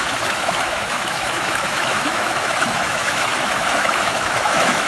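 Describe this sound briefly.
Stream water running over stones, a steady rush.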